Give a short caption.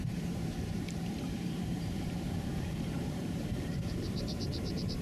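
Outdoor ambience with a steady low wind rumble on the microphone.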